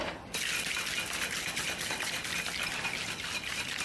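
A stainless steel cocktail shaker being shaken, the margarita mix sloshing inside in quick, dense splashes that start about half a second in.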